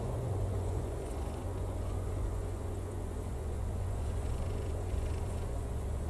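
A steady low electric hum switches on at the very start and runs on evenly.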